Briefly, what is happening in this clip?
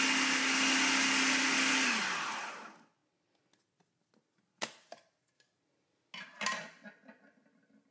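Food processor motor running at full speed, blending tahini, honey, agave syrup and coconut oil into a sticky paste.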